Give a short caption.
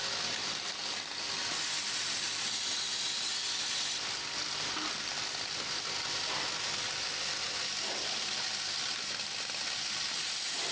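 Automatic needle roller bearing assembly machine running: a steady hiss over a low hum, with a few faint clicks.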